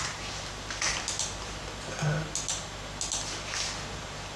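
A handful of sharp, separate computer clicks from a mouse and keyboard, about six spread unevenly over a few seconds.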